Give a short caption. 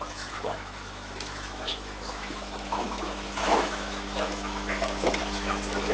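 Large aquarium fish (cichlids and a red arowana) snapping floating dry-food pellets at the water surface.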